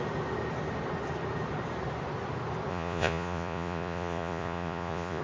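A single sharp clack about three seconds in as the claymore and katana sparring swords strike together, over a steady rumble of distant city traffic.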